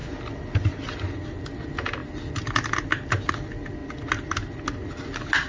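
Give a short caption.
Scattered small plastic clicks and scrapes of a plastic pry tool being worked into the seam of a JBL E65BTNC headphone ear cup.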